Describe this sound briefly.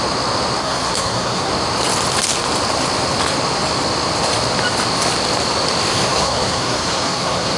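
Steady high-pitched drone of insects in woodland, even and unbroken. A few sharp clicks.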